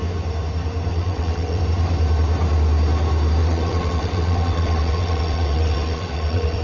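Indian Railways diesel locomotive pulling a passenger train in alongside the platform: a loud, steady low engine drone, with a thin wheel squeal that grows stronger near the end.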